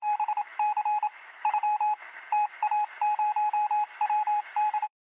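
Morse-code-style beeping: a single tone keyed on and off in short and long pulses over a radio-like static hiss, cutting off suddenly near the end.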